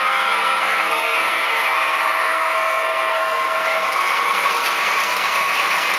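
Model trains running on a layout: a steady whir of electric motors and wheels on track, with several steady motor tones that fade out about midway through. The sound cuts off suddenly near the end.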